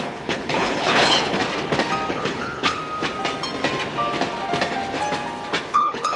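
A train rolling, a steady rumble with irregular clicks of wheels over rail joints. Piano notes come in over it a little over one and a half seconds in.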